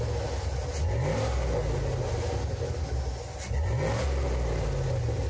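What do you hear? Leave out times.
Pickup truck engine running under load and accelerating at low speed.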